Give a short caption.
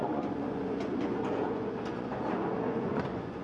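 Liebherr R930 demolition excavator working under load: its engine and hydraulics give a steady hum that drops out and comes back several times, with scattered knocks and clatter as the demolition shear cuts into the building and debris falls.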